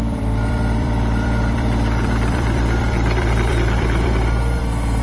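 John Deere 35G compact excavator's diesel engine running steadily at an even, low pitch.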